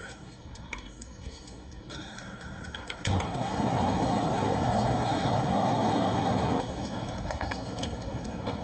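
Propane turkey-fryer burner being lit with a long lighter: a sharp click, then the burner flame running with a steady noise for about three and a half seconds until it cuts off abruptly.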